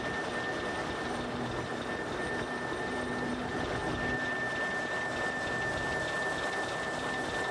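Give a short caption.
TEM2 diesel shunting locomotive running along the track.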